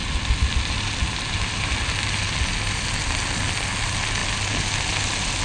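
Diced white onions sweating in butter in a pan, giving a steady sizzle.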